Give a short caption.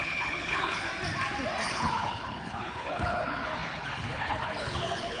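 A basketball being dribbled and bouncing on a hardwood gym floor during play, a series of short knocks, under a steady mix of spectators' voices and shouts.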